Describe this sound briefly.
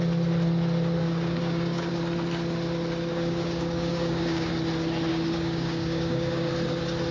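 Compact tractor engine running at a steady, constant speed, powering a chestnut husking machine as it processes spiny chestnut burrs; a continuous hum over a noisy wash from the machine.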